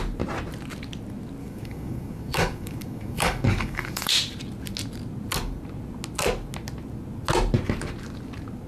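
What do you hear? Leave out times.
Thick white school-glue slime squeezed, pressed and stretched by hand, giving irregular sharp pops and clicks as air pockets in it burst.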